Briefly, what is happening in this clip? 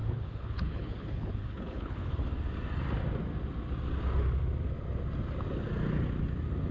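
A vehicle on the move: steady engine and road noise, heaviest in the low end, with wind buffeting the microphone.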